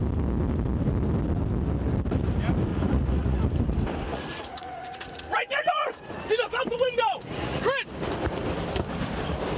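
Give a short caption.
Strong storm wind buffeting the microphone as a dense low rumble.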